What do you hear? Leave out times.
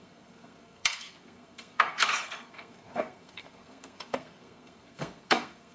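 About ten sharp clicks, taps and clinks, unevenly spaced, as small hard parts and tools are handled around an e-bike's battery bay.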